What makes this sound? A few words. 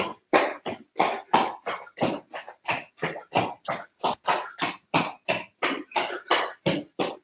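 footsteps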